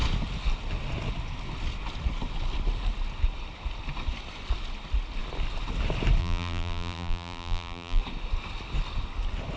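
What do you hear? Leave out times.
Whitewater rapids rushing and splashing around an open canoe as it is paddled through, with wind buffeting the microphone.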